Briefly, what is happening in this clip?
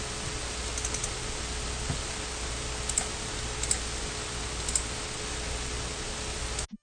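Sparse, faint computer mouse clicks, spaced irregularly, over a steady recording hiss and low electrical hum.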